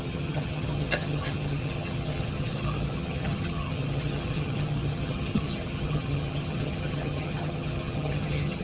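Steady low cabin rumble inside an Airbus A380 taxiing after landing: engines at taxi power and the airframe rolling over the taxiway. There is a single light click just over half a second in.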